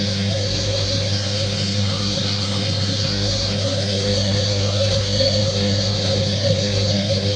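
Steady machine hum of a large hangar hall: a constant low drone with a few held tones and an even hiss, unchanging throughout.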